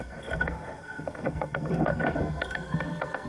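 Irregular clicks and knocks from handling a just-landed corvina and its hook and tackle on a kayak, several light taps a second.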